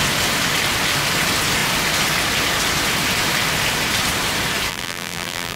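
Steady, dense patter of falling water, like rain, easing slightly softer near the end.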